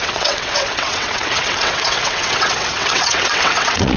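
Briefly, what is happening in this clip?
Rain falling on a tent, heard from inside, with sharp ticks of drops throughout.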